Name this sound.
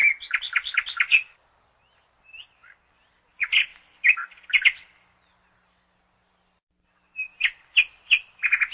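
bird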